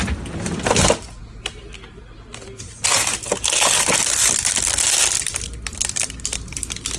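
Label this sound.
plastic bag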